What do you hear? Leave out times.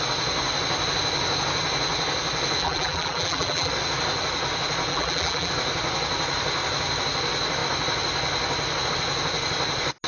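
Water pump motor running steadily, filling the pool through a hose, with a constant high whine over the drone.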